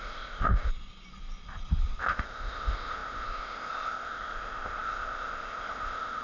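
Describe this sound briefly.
Siamese kittens playing right at a GoPro on a couch, bumping and brushing against the camera and cushion: low thumps and rustling.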